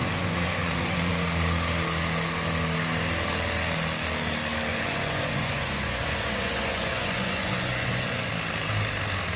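Farmall tractor's engine running hard under load as it pulls a weight-transfer sled, at a steady pitch.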